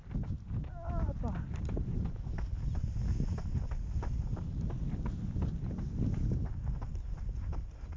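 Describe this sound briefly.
Wind buffeting the microphone, with a quick, even run of footsteps crunching on a gravel track.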